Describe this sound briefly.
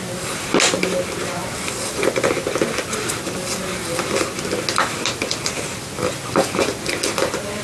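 Electrical tape being pulled and wrapped around a bottle cap by hand, giving scattered sharp clicks and snaps at irregular intervals.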